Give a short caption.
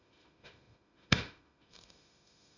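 Hand-stitching leather: scattered sharp clicks and taps and short rustles as thread is handled and pulled through the leather.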